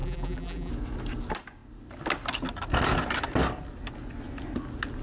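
Dell Latitude E6420 XFR rugged laptop being handled and turned over: about five knocks and clicks against its case, the two loudest about three and three and a half seconds in, over a steady low hum.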